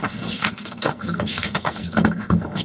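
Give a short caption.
Pages of a large photobook being turned and handled by hand: faint, irregular paper swishes and rustles.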